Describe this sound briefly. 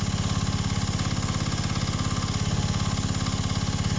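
Carter CT10 mini excavator's engine running steadily as the boom and bucket work gravel.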